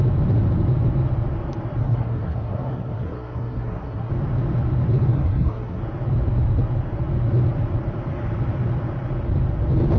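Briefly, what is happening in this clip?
Wind buffeting an outdoor webcam microphone.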